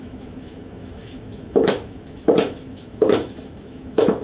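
Footsteps of shoes on a hard floor, four sharp steps about three quarters of a second apart, starting a little under two seconds in.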